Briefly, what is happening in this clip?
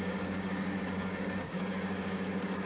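Small electric motor and propeller of a toy remote-control boat running with a steady, pitched whine, heard close up from a camera on the hull.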